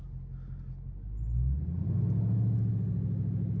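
Dodge Scat Pack's 392 HEMI V8 heard from inside the cabin, a low rumble at crawling speed that gets louder and rises in pitch about one and a half seconds in as the car picks up speed, then holds steady.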